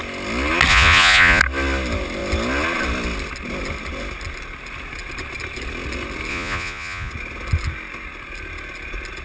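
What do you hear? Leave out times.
Dirt bike engine running, its revs rising and falling constantly over rough rocky trail.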